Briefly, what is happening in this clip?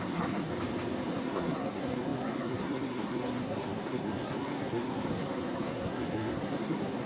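LG Direct Drive 6 Motion front-loading washing machine (FH4U2VCN) in its main wash, the drum turning and tumbling wet, soapy laundry with a steady sloshing and churning. A few faint clicks come through now and then.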